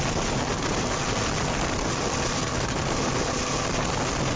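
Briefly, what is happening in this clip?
Motorboat underway at cruising speed: a steady low engine hum under a constant rush of wind and water noise.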